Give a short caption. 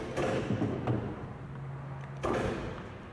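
Speed-change levers on a Stanko engine lathe's headstock being shifted by hand.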